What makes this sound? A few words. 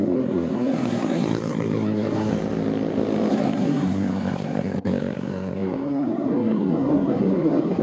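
motorcycle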